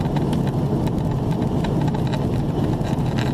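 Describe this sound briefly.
Steady low roar inside the cabin of an Airbus A330-300 with GE CF6 turbofans during descent: engine and airflow noise heard beside the wing. It does not change in level.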